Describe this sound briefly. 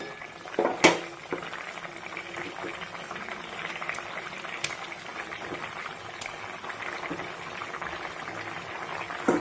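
Katla fish curry gravy boiling in a wok, a steady bubbling with a few louder sharp sounds.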